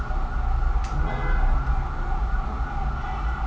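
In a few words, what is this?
siren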